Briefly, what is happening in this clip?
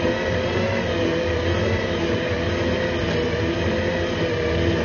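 Cordless battery drill spinning a coil former, winding enamelled copper wire into a passive crossover inductor.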